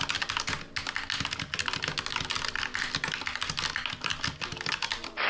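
Fast, continuous typing on a mechanical keyboard: a dense run of key clicks. Near the end the clicking stops and a short rush of hiss takes over.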